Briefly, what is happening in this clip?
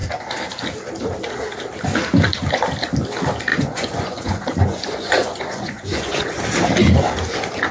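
Alabai (Central Asian Shepherd) puppies eating from metal bowls: irregular wet chewing, smacking and snuffling, with a few louder moments.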